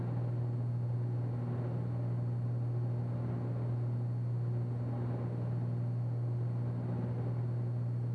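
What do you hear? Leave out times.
Cockpit drone of a Cessna 310Q's twin Continental six-cylinder engines and propellers at cruise power, about 2350 RPM with the throttles wide open. The drone is steady and loud, with a slow, regular waver.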